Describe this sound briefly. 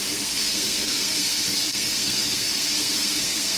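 Steady hiss of steam escaping from the standing Ivatt Class 4 2-6-0 steam locomotive 43106.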